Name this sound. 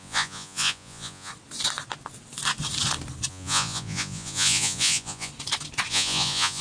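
ribbon handling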